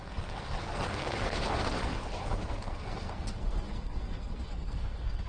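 An SUV drives past on a gravel road, its engine and tyres crunching over the gravel, rising to a peak about two seconds in and then fading. Wind rumbles on the microphone throughout.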